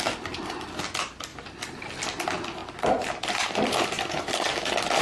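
A foil blind-bag toy packet crinkling and tearing as it is pulled open by hand: a run of irregular crackles and rustles.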